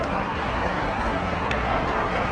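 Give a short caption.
Steady rain falling on wet stone paving and wooden decking: a continuous even hiss, with a low city traffic rumble beneath.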